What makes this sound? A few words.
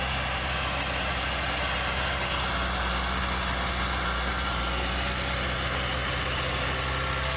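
diesel engine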